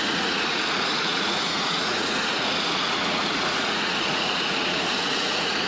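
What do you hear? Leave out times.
NLB Spin Jet rotary water-jetting head spraying 40,000 psi water from its spinning nozzles onto the floor: a loud, steady hissing scream with high tones that waver slightly.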